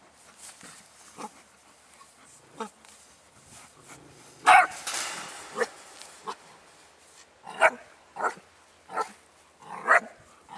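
An eight-week-old Belgian Tervuren shepherd puppy barking in short, sharp barks. A few come early, the loudest is about four and a half seconds in, and a quick run of about six barks follows in the last four seconds.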